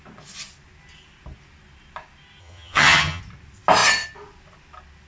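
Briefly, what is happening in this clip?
Flat of a Chinese cleaver slapping down on garlic cloves on a wooden cutting board, crushing them.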